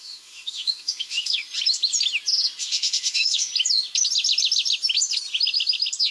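European goldfinch singing: a lively, fast finch twitter of chattering notes and quick trills, which fades and stops near the end.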